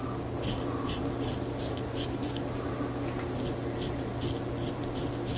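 Straight razor scraping through lather and stubble on the cheek and neck in short, quick strokes, a faint rasp about three times a second, over a steady low hum.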